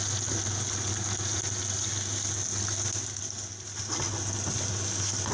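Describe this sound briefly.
Onion, peppers and garlic sautéing in olive oil in a frying pan: a steady sizzle over a low hum, with a few light clicks from stirring.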